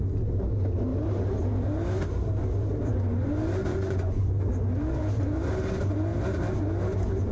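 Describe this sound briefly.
Roughly 800-horsepower BMW E46 wagon drift car heard from inside the cabin, its engine revs climbing and dropping again and again over a steady low drone.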